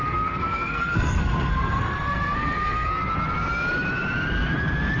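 Jet aircraft taking off in succession: a loud jet roar under a high whine that rises steadily in pitch, with a fresh rising whine joining about a second in.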